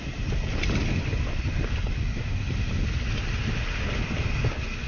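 Wind buffeting the microphone over the steady rumble of a mountain bike rolling down a rough dirt singletrack, with scattered clicks and rattles from the bike over the bumps.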